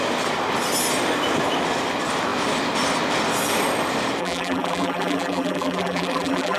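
Florida East Coast Railway intermodal freight cars rolling past a grade crossing as the train slows to a stop: steady wheel and rail noise, a sharp click just under one and a half seconds in, and a faint low squeal about four and a half seconds in.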